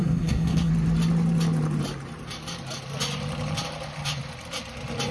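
Vintage 1950s-era racing car engine held at a steady raised note, then dropping back to a lower idle about two seconds in, and rising again near the end.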